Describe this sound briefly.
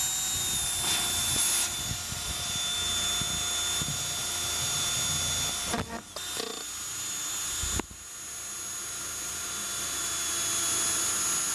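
Power drill boring through the plastic hinge of a trash can lid with a twist bit, the motor whining steadily.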